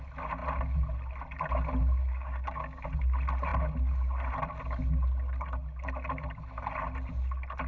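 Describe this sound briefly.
Choppy water sloshing and splashing against the hull of a Northeaster Dory under sail, with a steady low wind rumble on the microphone.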